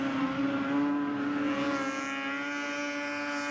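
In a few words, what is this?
snowmobile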